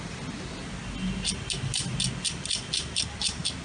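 A quick series of about a dozen faint, light clicks, roughly five a second, starting about one and a half seconds in: a small screw and nut being turned by hand to fasten a plastic BO gear motor to a perforated metal robot chassis.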